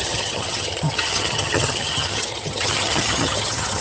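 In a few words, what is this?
stream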